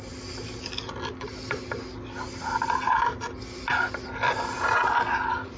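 A knife dragging and swirling through thick, soft fudge in a ceramic baking dish: soft scraping strokes, with a few light clicks, the sharpest a little past the middle.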